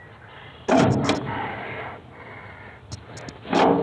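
Two sudden knocks, a sharp loud one about a second in that rings on briefly, and a smaller one near the end.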